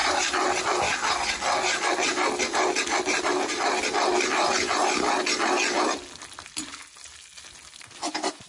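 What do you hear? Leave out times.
Perforated metal spatula stirring and scraping melting jaggery in ghee around a wok, with a sizzle.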